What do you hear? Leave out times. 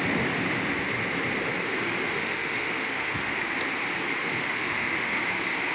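Torrential rain pouring down in a steady, even rush, with no breaks or single events standing out.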